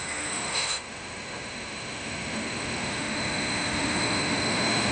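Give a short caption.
Sliding table saw of a combination woodworking machine cutting through a plywood panel: a loud, steady sawing noise.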